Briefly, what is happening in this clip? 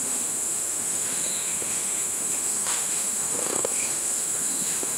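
Steady high-pitched drone of a rainforest insect chorus.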